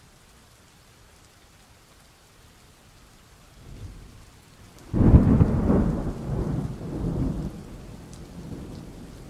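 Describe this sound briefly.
Thunderstorm.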